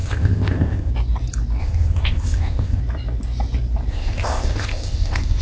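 Close-up eating sounds: chewing and biting into naan and grilled meat, a scatter of small wet clicks and crunches over a low steady hum.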